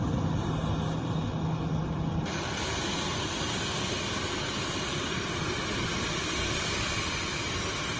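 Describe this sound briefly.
Twin turbofan engines of a Boeing 737 running steadily as the airliner rolls along the runway and taxis: a continuous jet rush and whine.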